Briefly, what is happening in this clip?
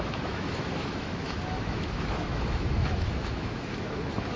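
Wind rumbling on the microphone over water lapping and splashing in a swimming pool as uniformed swimmers tread water.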